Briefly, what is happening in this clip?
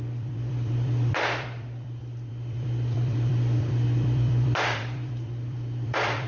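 A knife chopping through raw chicken onto a plastic cutting board.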